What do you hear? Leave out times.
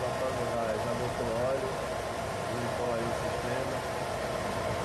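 The 1980 Ford Landau's V8 engine idling steadily with the air conditioning switched on, a constant mechanical hum.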